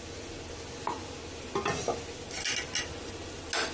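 Wooden rolling pin knocking and clicking against a wooden rolling board as a round of dough is rolled out and the pin is lifted away: a handful of sharp knocks from about a second in, with a few brighter, ringing clinks near the end.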